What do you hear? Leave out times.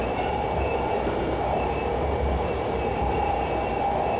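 Ride noise of a MARTA rail car in motion, heard from inside the car: a steady rumble of wheels on rail with a steady whine and a few faint clicks.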